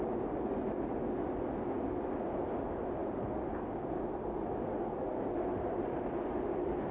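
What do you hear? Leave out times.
Steady rumble inside a moving SEPTA Market-Frankford Line M4 subway car (Adtranz-built) running through a tunnel.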